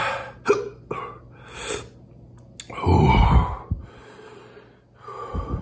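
A man gasping, breathing hard and groaning in pain from the burn of an extremely hot sauce, in several separate bursts, the longest a falling groan about halfway through, with a sharp click about half a second in.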